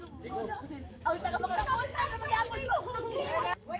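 Voices of people chattering and calling out, with no words the recogniser could make out; the talk gets louder about a second in.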